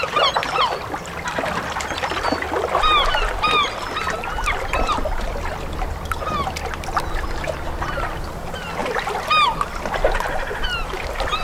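Birds calling: a scatter of short, arching squawks, some overlapping, repeated through the whole stretch, with a faint low rumble underneath.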